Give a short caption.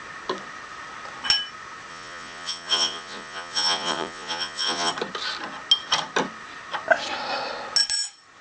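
Light metal clicks and clinks from a steel end mill and tooling being handled and fitted into a vertical milling machine's collet, over a steady faint hum.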